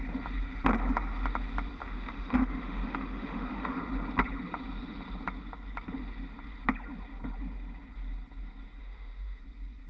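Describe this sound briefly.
Wind rumbling over a roof-mounted camera on a moving Škoda 21Tr trolleybus, with running noise underneath.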